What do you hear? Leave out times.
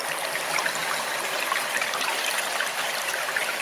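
Forest stream flowing.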